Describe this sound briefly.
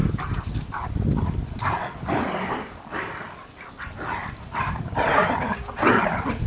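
Two dogs running and chasing each other on a grass lawn.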